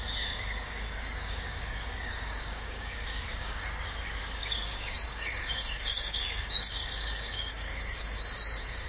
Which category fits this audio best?
Soundscapes > Nature